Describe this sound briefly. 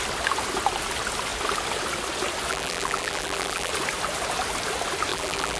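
Small waterfall pouring between boulders into a rock pool: a steady rush and splash of falling water.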